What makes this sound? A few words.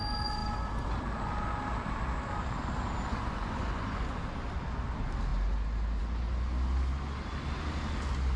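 bus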